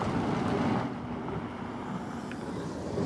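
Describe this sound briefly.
Wind buffeting the microphone.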